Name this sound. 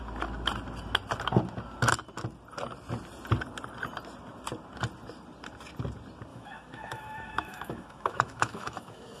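chainsaw housing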